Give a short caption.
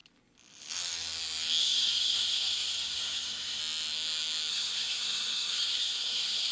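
Handheld cordless paint shaker buzzing as it agitates a dropper bottle of paint with a shaker ball inside.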